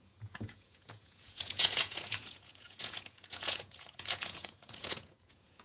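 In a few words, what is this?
card pack wrapper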